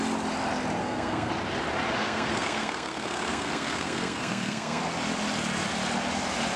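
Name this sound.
jet engine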